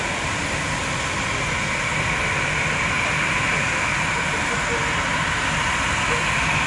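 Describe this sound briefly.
Airbus A319 jet engines running at taxi power.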